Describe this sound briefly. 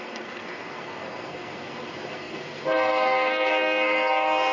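Horn of the lead locomotive, a BNSF GE Dash 9 (D9-44CW), sounding the grade-crossing signal: long, long, short, long, a chord of several steady tones. After the last blast the diesel locomotives and loaded tank cars run past, with the clatter of steel wheels on rail joints.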